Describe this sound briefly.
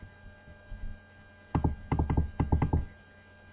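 A steady electrical hum with a scatter of short knocks and clicks, some in quick runs of three or four and others single, at irregular times.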